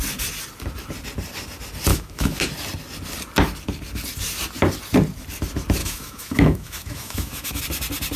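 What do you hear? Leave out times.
Gloved fingers rubbing graphite powder into a black resin 3D-printed part on a paper-covered surface, working up a metallic finish: a soft, dry, scratchy rubbing. A few sharp knocks break it.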